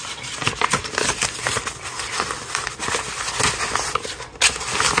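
Paper banknotes rustling and crinkling as a stack of bills is handled and fanned through by hand. The sound is faint and irregular, with scattered small snaps of paper.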